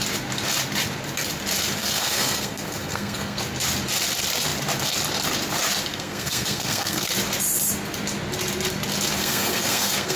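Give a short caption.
Plastic wrapping and foam packing crinkling and rustling in irregular bursts as a new laptop is pulled out of its packaging.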